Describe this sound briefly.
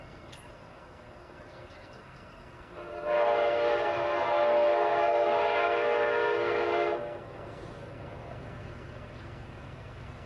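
Amtrak P42DC diesel locomotive's air horn sounding a chord.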